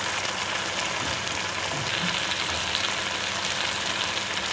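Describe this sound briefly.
Marinated chicken drumsticks sizzling steadily in a pot with onions and spice sauce.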